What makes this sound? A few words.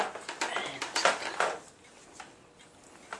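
newspaper rustling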